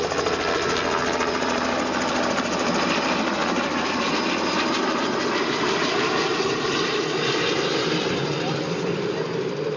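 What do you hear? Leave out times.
Robinson R66 turbine helicopter's rotor and turbine engine running at power as it lifts off and flies away.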